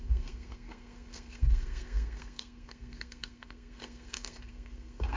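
Gloved hands handling trading cards and their packaging: a few soft thumps on the table and small clicks and crinkles, over a faint steady hum.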